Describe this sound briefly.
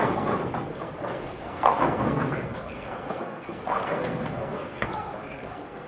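Indistinct talk among people in a bowling alley, mixed with occasional thuds of bowling balls and pins.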